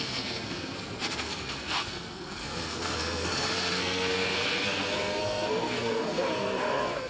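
Fiat Seicento rally car driven hard past at close range, its small engine revving, with tyres hissing through water on the wet track; the engine note climbs steadily over the last few seconds.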